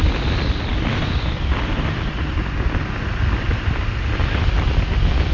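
Wind buffeting the microphone of a moving car, an uneven low rumble with some road noise from the vehicle.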